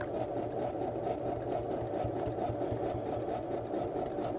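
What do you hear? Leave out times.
Domestic sewing machine running steadily, sewing a zigzag stitch along the edge of layered fabric scraps with a fast, even stitching patter.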